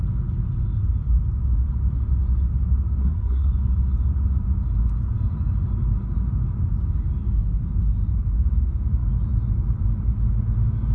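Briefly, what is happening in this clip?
Volkswagen Polo cruising on the open road, heard from inside the cabin: a steady, heavy low rumble of engine and tyre noise.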